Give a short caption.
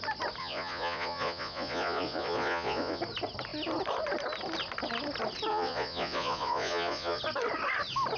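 A flock of chickens clucking and calling as they feed, with many quick taps of beaks pecking at a plastic feed trough.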